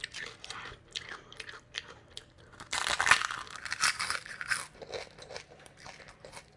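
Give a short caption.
Close-up crunching of crisp fried pani puri (golgappa) shells being bitten and chewed, with about four loud bursts of crackling and quieter chewing clicks in between.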